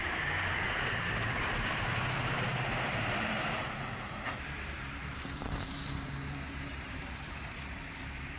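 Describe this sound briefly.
Road traffic passing on a highway.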